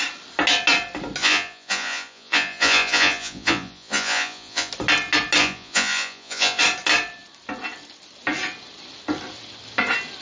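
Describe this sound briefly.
Kottu roti being chopped on a hot flat-top griddle with two metal blades: rapid, rhythmic clanging strikes in quick bursts, metal ringing on metal, over a steady sizzle.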